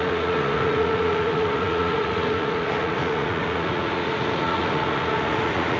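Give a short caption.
Diesel engines and hydraulics of high-reach demolition excavators running steadily: a constant whine over a broad rumble.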